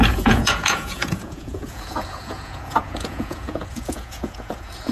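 Chickens pecking at feed on a wood-shaving floor: a steady patter of small, quick pecks and scratches. A few loud knocks and rattles come in the first second.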